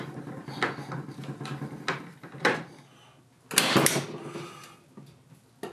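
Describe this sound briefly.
Woodworking handling sounds on a wood-and-wire-mesh frame build.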